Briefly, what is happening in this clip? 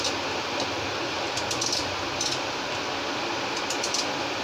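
Knife cutting through a raw peeled potato held in the hand: small crisp clicks in scattered clusters as each slice comes off, over a steady background hiss.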